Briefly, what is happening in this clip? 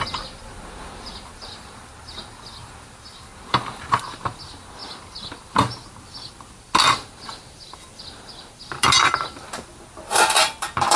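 Metal parts of a dismantled hand-held circular saw clicking and knocking as it is handled on a workbench.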